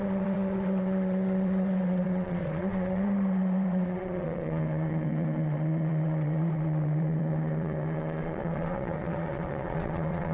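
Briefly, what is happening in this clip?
Yamaha XJ900N inline-four motorcycle engine running hard on track. Its note holds.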